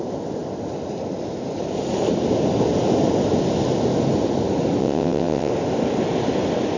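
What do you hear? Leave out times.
Surf breaking and washing up a sandy beach, mixed with wind on the microphone.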